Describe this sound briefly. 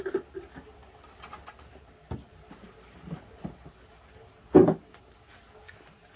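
A pot, spoon and dishes being handled after a meal.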